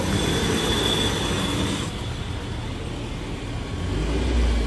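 Street traffic noise with a vehicle running close by. A high steady whine sounds for the first two seconds, and a low rumble rises near the end.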